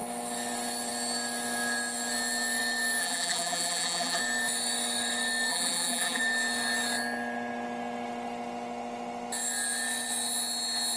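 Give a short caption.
Bench grinder running with a steady hum, which the owner puts down to the worn, slightly out-of-balance aluminum oxide wheel on the other side.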